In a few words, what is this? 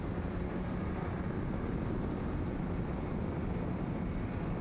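motorcycle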